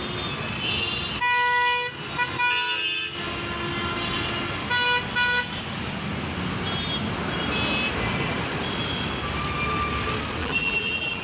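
Congested road traffic with vehicle horns honking again and again over steady engine and road noise. The loudest are four horn blasts: two longer ones about one and a half and two and a half seconds in, then two short toots close together around five seconds in, with fainter beeps after.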